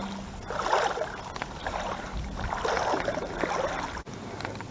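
Lake water sloshing and swishing around a person's legs as he wades through knee-deep water, swelling with each stride about every two seconds.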